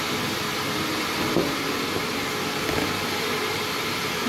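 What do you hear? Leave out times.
Steady whooshing hum of an electric fan running.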